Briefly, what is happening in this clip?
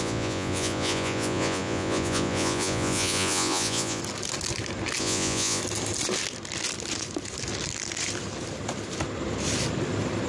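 Cardboard smartwatch box being handled and its seal picked at and opened.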